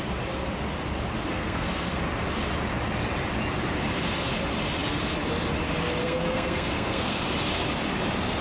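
Locomotives hauling a passenger train, a steam tank engine working hard, making a steady, heavy roar. A faint tone rises slowly through the second half.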